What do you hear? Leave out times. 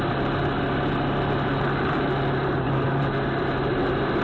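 CFMoto 650MT parallel-twin motorcycle engine running at road speed, heard from a camera mounted on the bike, under a steady rush of wind and road noise.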